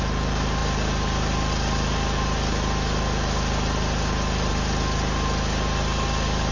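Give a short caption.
Steel Green spreader-sprayer's Vanguard 21 hp V-twin engine running steadily.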